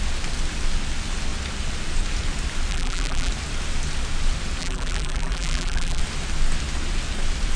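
Soft rain falling steadily, an even hiss of drops with no breaks.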